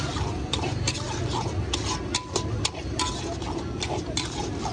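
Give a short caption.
Long-handled metal spatula stirring peanuts through thick molten jaggery in a large iron wok: continual irregular scraping and clinking of metal on the pan as the peanuts are coated for chikki.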